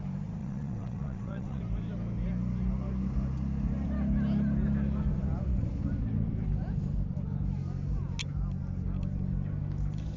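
A car engine running steadily, a low hum that grows louder toward the middle and then holds, with people talking in the background.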